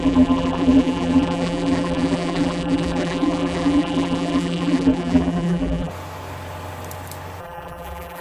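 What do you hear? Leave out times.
Kioti RX7320 tractor's diesel engine working under load while pushing brush with the front loader.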